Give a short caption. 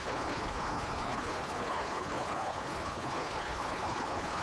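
Open-top rail cart running on the track through a tunnel.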